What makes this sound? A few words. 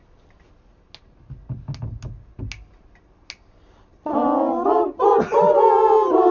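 singing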